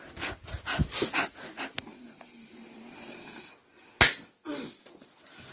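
Breathy huffing with short rustles, a thin click about one and a half seconds in, then a single loud, sharp snap just after three and a half seconds in.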